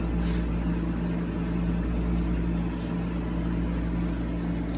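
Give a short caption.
Steady mechanical hum holding several low tones over a low rumble, with a few faint clicks.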